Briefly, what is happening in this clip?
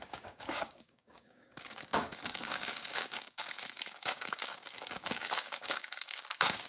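A cardboard trading-card hanger box being torn open by hand and the plastic wrap around the stack of cards crinkled off: irregular tearing and rustling with small clicks.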